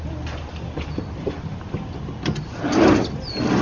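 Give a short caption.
A sliding mesh screen is pushed open along its track.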